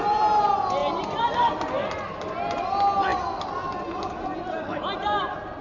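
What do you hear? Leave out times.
Overlapping voices of coaches and spectators calling out in a large sports hall.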